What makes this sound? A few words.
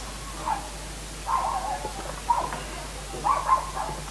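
animal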